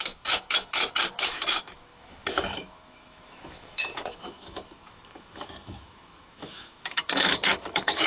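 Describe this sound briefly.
Nuts being run onto bolts through a steel hitch-mounted lift frame: four bursts of rapid clicking, with scattered metal clinks between them.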